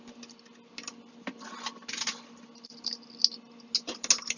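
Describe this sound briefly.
A utensil scraping and tapping inside small metal cans as diced green chilies are emptied into a slow cooker: irregular clinks and scrapes in clusters, over a faint steady hum.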